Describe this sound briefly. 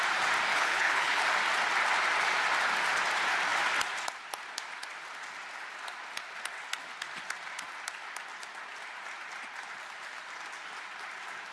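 A large congregation applauding in a big stone church, a dense steady clapping.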